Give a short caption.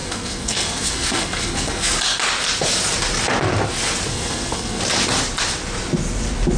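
Scattered light handling sounds: rustling of paper sheets and small irregular clicks.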